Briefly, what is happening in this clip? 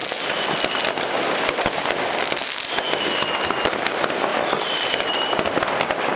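Dense, continuous crackling and banging of many fireworks and firecrackers going off at once across a city, with no single burst standing out.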